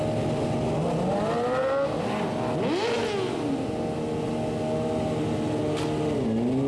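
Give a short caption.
Sport bike engine revved up and down repeatedly under throttle during wheelie stunts.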